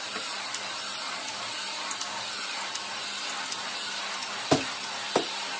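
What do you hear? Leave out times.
Small stick vacuum cleaner running steadily as it is pushed over a rug, with a few sharp knocks and clicks.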